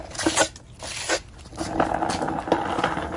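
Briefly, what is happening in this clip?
A puppy scuffling with a skateboard on paving stones.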